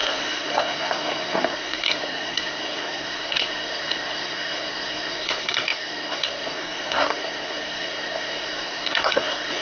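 A steady, faint electrical hum with a scattering of short, faint clicks and ticks, a few coming in quick clusters about halfway through and near the end.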